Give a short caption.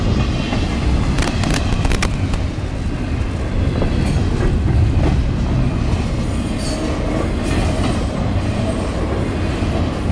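Double-stack intermodal freight cars rolling steadily past a grade crossing, a continuous rumble of wheels on rail with clickety-clack and sharp clanks now and then.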